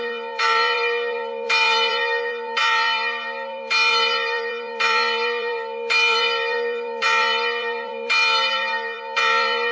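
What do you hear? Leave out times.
Swinging church bells ringing in the tower.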